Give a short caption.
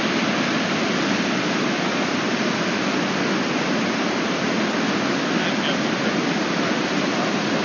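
Niagara River rapids: a steady, unbroken rush of white water.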